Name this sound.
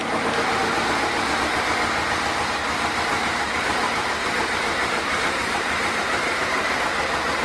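motorcycle engine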